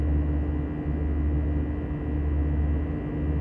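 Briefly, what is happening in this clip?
Airbus A320 jet engines heard in the cabin during the climb.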